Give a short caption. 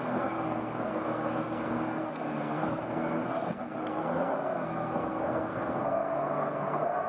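Sea-Doo personal watercraft engine running under way, its pitch stepping up and down with the throttle, over a steady rush of water against the hull.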